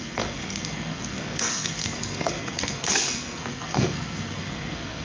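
Hands pulling a rubber band and clear plastic wrapping off a coffee maker's plastic base: light crinkling and handling noise, with a few sharper clicks spread through.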